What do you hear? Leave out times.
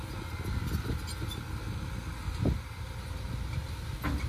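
Heavy diesel earthmoving machinery running with a steady low rumble, and a few sharp knocks over it.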